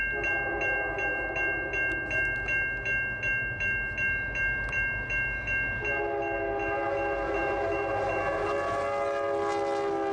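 A Canadian National freight locomotive's multi-note air horn sounds two long blasts as the train nears the crossing; the second begins about five and a half seconds in. Underneath, the grade-crossing bell rings steadily at about two strikes a second, along with the low rumble of the approaching train.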